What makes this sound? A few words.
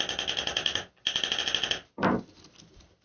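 C-clamp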